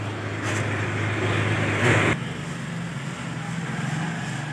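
A steady low motor hum that steps up slightly in pitch a little past two seconds in, with a brief louder scrape or rustle just before the change.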